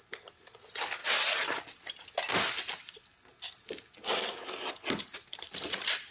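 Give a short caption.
Utility knife cutting and trimming an asphalt shingle: two gritty scraping strokes of the blade through the granule-covered shingle, with sharp cracks and snaps as the piece is cut off.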